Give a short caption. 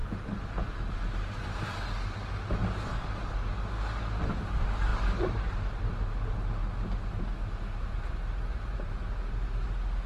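A car driving on a wet road, heard from inside the cabin: a steady low drone from the engine and road.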